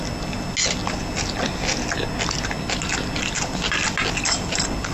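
Close-up eating sounds: egg noodles with kimchi being slurped and chewed, with spoons and forks clicking and scraping against stainless steel dishes in many short, irregular clicks.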